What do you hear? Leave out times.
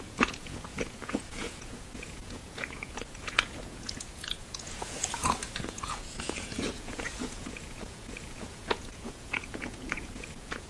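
Chocolate candies being bitten and chewed, an irregular run of small crisp crunches and mouth clicks throughout.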